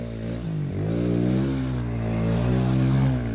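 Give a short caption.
Dirt bike engine revving up and down over and over as it churns through a mud hole, with mud and water splashing.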